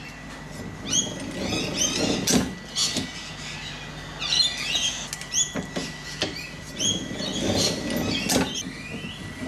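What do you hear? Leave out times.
Two strokes of a hand file on a sheet-metal edge.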